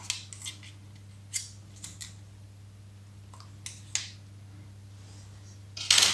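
Small sharp clicks of a pick and a metal retaining clip being worked out of a plastic pressure-washer lance, about a dozen scattered over the first four and a half seconds. About six seconds in comes a louder, brief rustle as the clip is set down.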